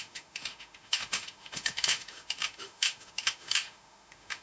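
Small ship-model fittings clicking and rattling in a clear plastic compartment box as they are picked through with tweezers: an irregular run of sharp little clicks.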